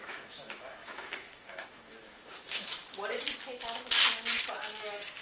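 Gift wrapping paper rustling and tearing as a present is unwrapped, loudest in the second half, with people talking in the room.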